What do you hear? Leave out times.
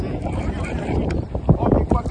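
Wind buffeting the microphone in a steady low rumble.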